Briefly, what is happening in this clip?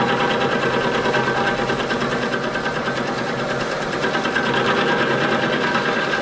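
Milling machine spindle turning a boring head that takes a finishing pass, cutting steel plate to open a hole out to about 25 mm. A steady motor hum with a fast, even pulsing on top.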